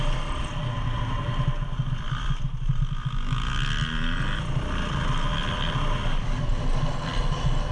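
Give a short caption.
Motocross dirt bike engine running hard on a dirt track.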